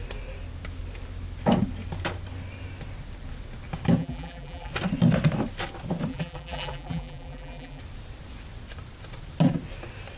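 Hands handling paper pieces on a journal page: soft paper rustling with a handful of short, sharp taps as pieces are set down and pressed onto the page.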